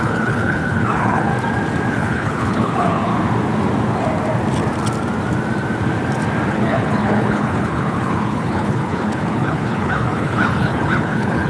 Recording next to railroad tracks in the Energy Park area of St Paul. Unfortunately no trains passed when making this recording.
Recorded using Zoom H5